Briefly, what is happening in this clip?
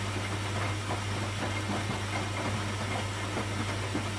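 Hoover front-loading washing machine tumbling wet laundry in its drum on a short Refresh wash: a steady motor hum and wash noise.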